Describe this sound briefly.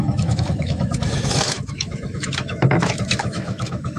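A small engine on the boat running steadily with a fast low throb, with a couple of sharp clinks.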